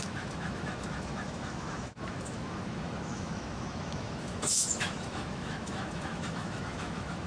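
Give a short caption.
A Bedlington terrier moving about on stone paving over a steady outdoor background hum.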